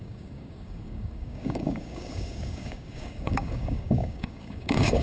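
Light knocks and handling noises in a kayak as gear is moved about, with a louder rustling burst near the end.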